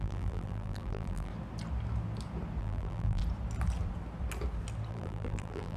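Close-up chewing and biting of food, with scattered sharp clicks of metal cutlery against plates, over a steady low hum.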